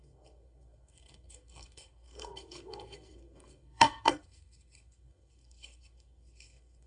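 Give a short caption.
Scissors cutting cardboard and cardboard pieces being handled at a table: scattered snips, rustles and small taps.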